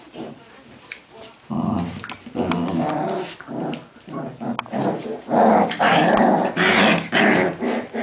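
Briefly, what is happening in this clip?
Cairn terriers, a puppy and its mother, growling as they tussle in play.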